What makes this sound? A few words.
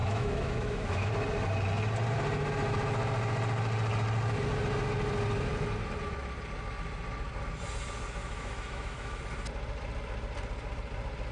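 diesel engine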